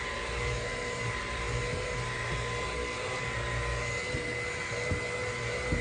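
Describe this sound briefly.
AEG Ultimate 8000 cordless vacuum, used as a handheld with a brush nozzle, running steadily as it is worked over car carpet. It makes a rush of air with a steady high whine.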